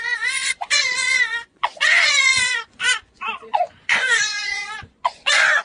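Exaggerated, comic wailing: a voice crying loudly in a series of long, high, wavering sobs with short breaks between them.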